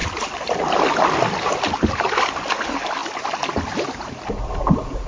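Canoe paddles dipping and pulling through lake water, with irregular splashes and drips as a tandem canoe paddles away from shore. A low wind rumble on the microphone comes in near the end.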